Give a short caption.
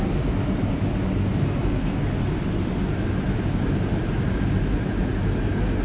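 Steady low rumble of a Guangzhou Metro Line 4 linear-motor train, heard from inside the carriage.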